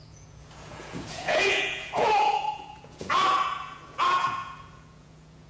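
Four short, loud kiai shouts from aikido practitioners striking with wooden swords (bokken) in a paired kumitachi exercise, starting a little under one and a half seconds in and coming about a second apart.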